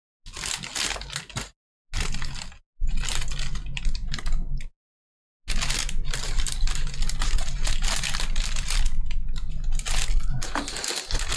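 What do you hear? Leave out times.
Typing on a computer keyboard: quick runs of key clicks in several spells, broken by short pauses.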